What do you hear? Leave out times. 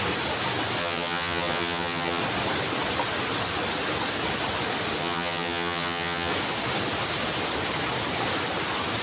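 Waterfall splashing down over rocks in several small cascades.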